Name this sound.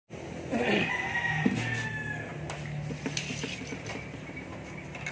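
rooster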